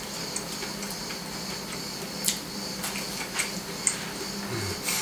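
A steady low hum with scattered light clicks and taps from handling things on a kitchen counter.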